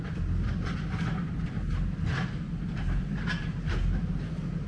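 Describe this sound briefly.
Backhoe loader's diesel engine running steadily with a deep rumble, with irregular clanks and knocks throughout as the machine works loose soil.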